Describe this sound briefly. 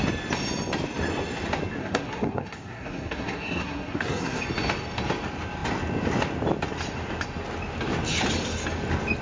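Freight cars of a train (covered hoppers and high-cube box cars) rolling past slowly. Their steel wheels click over the rail joints, with a metallic rattle and several spells of high wheel squeal.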